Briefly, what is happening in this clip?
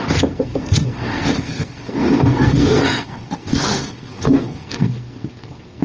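A small aluminium flashlight being handled on a table: its tail cap is unscrewed and parts are set down, with several sharp clicks and knocks among rustling handling noise.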